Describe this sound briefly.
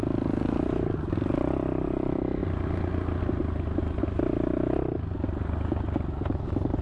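Pitster Pro 190 pit bike's single-cylinder four-stroke engine running while being ridden. Its revs rise and fall with the throttle.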